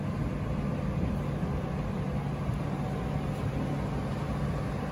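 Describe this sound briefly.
Heavy diesel machinery running steadily under load: a NICHIJO HTR265 rotary snowplow blowing snow through its chute into a dump truck. It is a continuous engine hum mixed with the rush of the blower.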